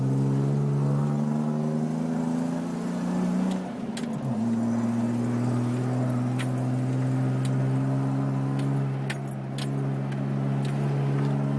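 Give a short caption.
Off-road SUV engine heard from inside the cabin while driving fast on sand: it climbs in pitch and drops back several times as it shifts up through the gears.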